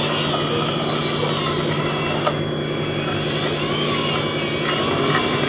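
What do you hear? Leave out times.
Radio-controlled scale construction trucks running: a steady low hum with a fainter higher whine that rises and falls as the model dump truck drives.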